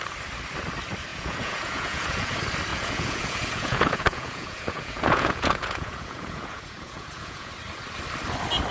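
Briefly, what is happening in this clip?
Wind buffeting the microphone over the low rumble of a motorbike ride through town traffic.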